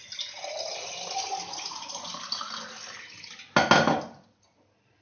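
Water pouring from a glass jug into a metal kadhai, with a loud knock about three and a half seconds in, a short pause, then pouring again.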